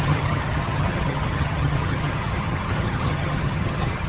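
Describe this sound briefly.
Steady road and wind noise from a car cruising at highway speed, heard inside the cabin.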